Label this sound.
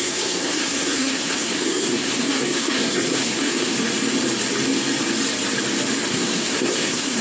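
faucet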